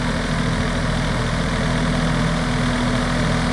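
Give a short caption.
Yanmar EG225 tractor's diesel engine running steadily while its PTO-driven power harrow works the mud and water of a flooded rice paddy during puddling.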